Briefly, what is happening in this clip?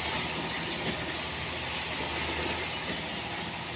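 Hino dump truck's diesel engine running hard under load.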